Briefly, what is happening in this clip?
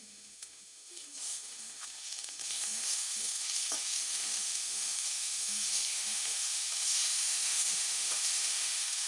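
Chopped onion with ginger and garlic sizzling in hot oil in an iron kadai, stirred with a steel spatula.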